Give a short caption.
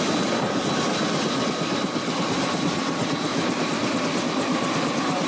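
Bell 206 helicopter running on the ground with its rotor turning: the steady drone of the rotor and turbine with a constant high whine over it.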